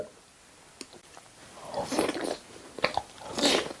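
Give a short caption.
Close-miked chewing and crunching of kimchi fried rice, with wet mouth sounds and many small clicks.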